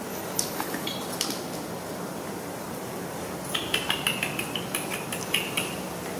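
Light clicks and taps of a puppy's claws and a baby macaque's scrambling on a tiled floor as they play: a few ticks about half a second in, then a quick run of about a dozen clicks from about three and a half seconds in.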